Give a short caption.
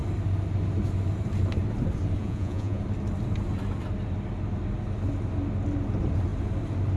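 Route bus heard from inside the cabin: the engine runs with a steady low drone under road noise.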